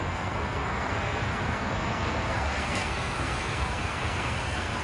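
Steady low rumble of vehicle noise.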